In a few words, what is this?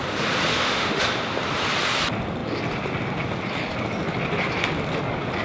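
wind noise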